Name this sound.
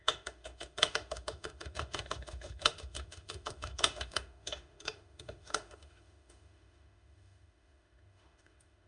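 spoon stirring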